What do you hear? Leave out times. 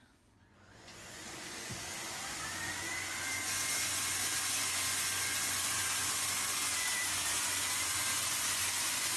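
Miele C3 Complete canister vacuum cleaner running at full power with its turbo brush, a steady rushing noise with a faint whine, as the brush is pushed forward and pulled back over carpet strewn with rice, couscous and sawdust.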